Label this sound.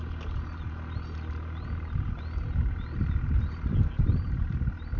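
machinery drone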